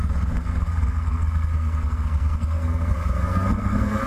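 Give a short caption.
Onboard sound of a racing kart's engine at full race pace, its note repeatedly climbing under acceleration and dropping off as it lifts, over a heavy low rumble.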